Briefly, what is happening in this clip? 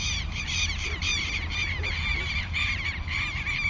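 A flock of birds calling over and over in a dense chorus of short, honking calls.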